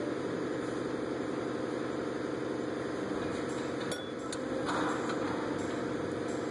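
A steady mechanical hum in the background, with one sharp metallic clink from a hand tool against the engine's metal parts about four and a half seconds in.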